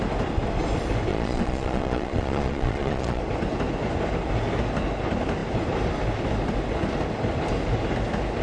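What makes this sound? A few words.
train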